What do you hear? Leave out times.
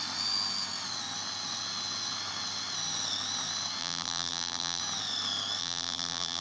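Electric mini food chopper running, grinding a spiced minced-beef mixture.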